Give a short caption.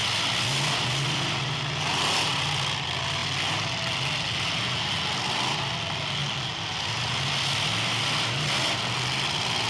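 Demolition derby cars' engines revving hard, their pitch rising and falling again and again as the cars push against each other in the mud.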